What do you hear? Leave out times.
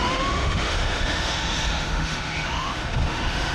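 Radio-controlled car's motor revving.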